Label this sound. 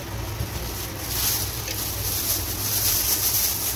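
plastic bag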